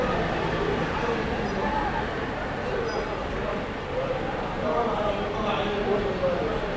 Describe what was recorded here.
You can hear people talking, birds, traffic on this sunny saturday afternoon. It was the first day that all shops were allowed to open again after the first long Lockdown for COVID-19 in Austria.